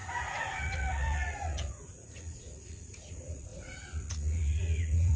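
A rooster crowing, one long call of about a second and a half at the start, with a fainter call around four seconds in.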